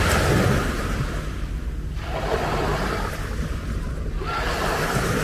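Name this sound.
ocean waves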